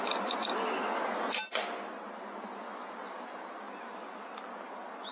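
A single sharp crack of an air rifle shot, with a brief high metallic ring after it, against faint outdoor background and a few distant bird chirps.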